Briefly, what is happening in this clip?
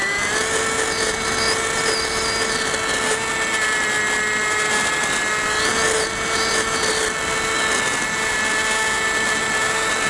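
Brushless outrunner motor and propeller of a Bixler 1.1 foam RC plane running at speed, heard from a camera on board: a steady, high, drill-like whine over wind rush.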